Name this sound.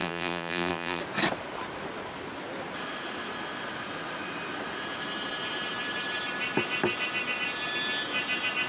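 saw and hammer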